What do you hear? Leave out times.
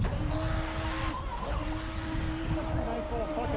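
Brushless electric motor of a radio-controlled speedboat whining at speed, its pitch shifting up and down with the throttle, over heavy wind rumble on the microphone.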